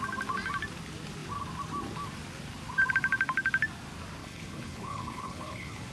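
Mobile phone ringtone: a rapid trill of high beeps, a short burst at the start and a louder burst of about a dozen beeps about three seconds in. The phone is ringing with an incoming call.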